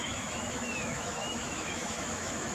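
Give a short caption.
Outdoor nature ambience: a steady high-pitched insect drone.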